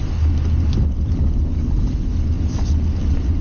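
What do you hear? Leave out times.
Steady low rumble inside the cabin of a Hyundai Staria Lounge minivan driving slowly up a rough, narrow lane, with a few faint ticks.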